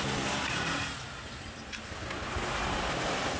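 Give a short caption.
Motor traffic passing close by in several rising and falling swells.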